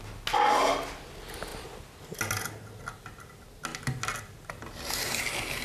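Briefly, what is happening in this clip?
A tape measure and carbon-fibre turbine blades being handled on a wooden table, making rubbing and scraping noises.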